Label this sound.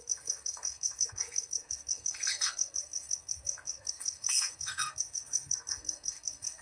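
cricket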